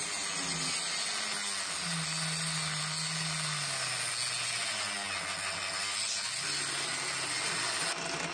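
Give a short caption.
Handheld rotary tool running at high speed as its bit grinds a screwdriver notch into the metal screw of a CO2 pistol magazine.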